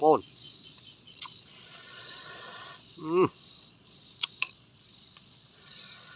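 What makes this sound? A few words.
cricket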